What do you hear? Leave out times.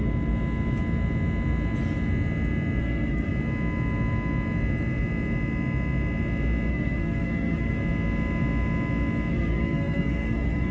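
Steady cabin noise of an Airbus A321neo: a deep engine and airflow rumble with several constant high whining tones over it, unchanging throughout.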